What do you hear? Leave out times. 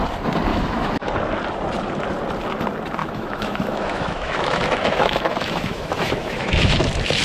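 Wind buffeting the microphone in rumbling gusts.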